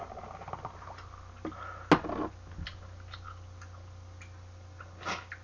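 Drinks being poured into a glass beer mug, beer from a can and then soju from a bottle, over a steady low hum with small clicks. A sharp knock about two seconds in as the can is set down on the table, and a softer knock near the end.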